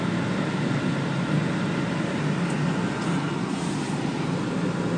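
Steady low hum of a car heard from inside the cabin while it is driven.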